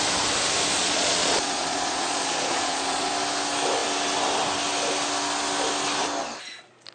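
Electric pressure washer running steadily, its motor humming under the hiss of the water jet spraying onto a car's body panels to rinse off soap. It cuts off about six and a half seconds in, leaving a few faint drips.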